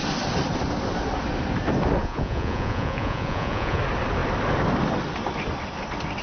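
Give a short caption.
Go-kart driven hard around an indoor track, heard from on board: a continuous rumble and rattle of the kart and its tyres, with a few brief knocks along the way.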